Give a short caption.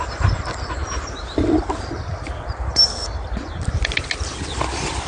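Light footsteps and rustling on dry earth and grass over a low rumble.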